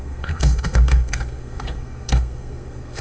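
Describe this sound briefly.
Computer keyboard keys pressed in irregular short clusters with brief pauses between, clicking sharply.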